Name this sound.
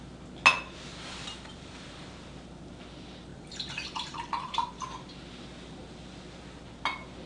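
glassware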